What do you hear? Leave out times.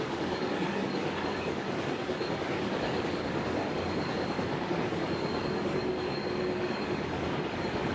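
Railroad cars rolling past with a steady rumble and clatter of wheels on rail.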